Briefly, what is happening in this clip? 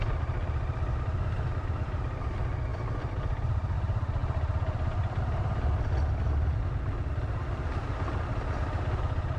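Steady engine and road noise from a moving vehicle, with a heavy low rumble.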